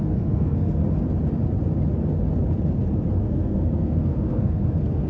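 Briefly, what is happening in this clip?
Airbus A320's jet engines at takeoff thrust, heard from inside the cabin as a loud, steady low rumble during the takeoff roll down the runway.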